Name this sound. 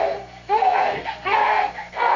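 voices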